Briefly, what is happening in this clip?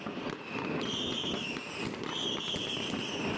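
Dense New Year's fireworks across a city.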